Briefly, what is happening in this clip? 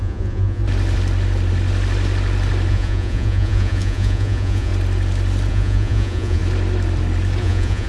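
Bulldozer engine running steadily with a deep, constant drone.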